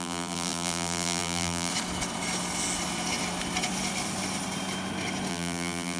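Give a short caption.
RC scale model MB trac tractor driving through grass with its front mower running: a steady mechanical whirr of the drive and the spinning mower cutting grass.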